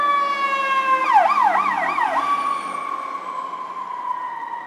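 Emergency vehicle siren sounding: a long wail slowly falling in pitch, which breaks into a quick warble for about a second and then goes back to the steady wail.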